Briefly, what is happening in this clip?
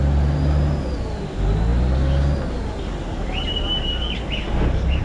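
Chao Phraya Express Boat's diesel engine running underway with a steady low drone.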